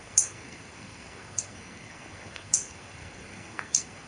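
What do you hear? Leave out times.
Small relay on an IR remote-control switch kit clicking as it switches a lamp on and off with each remote button press: about ten faint clicks, irregularly spaced.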